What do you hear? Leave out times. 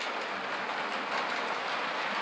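HO scale model freight train rolling past on the track, a steady rolling clatter of the cars' wheels with occasional sharp clicks.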